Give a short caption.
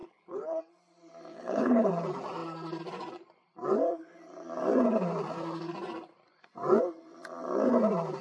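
Male African lion roaring: a bout of about five long, loud roars, each falling in pitch, with a short, sharp in-breath between them.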